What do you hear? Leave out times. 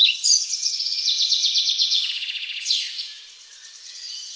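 Small songbird singing.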